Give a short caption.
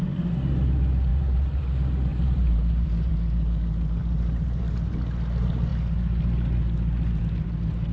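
Brand-new 250 hp Mercury Four-Stroke Pro XS V8 outboard started with the ignition key.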